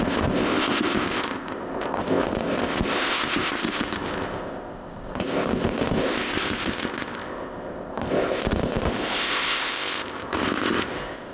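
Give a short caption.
Pyroworx Rapture 80-shot 25 mm firework barrage firing.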